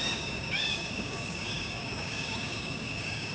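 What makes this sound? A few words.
monkey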